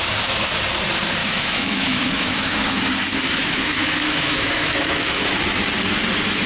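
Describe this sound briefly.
N-gauge model train running on layout track.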